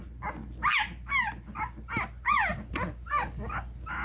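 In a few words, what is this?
puppy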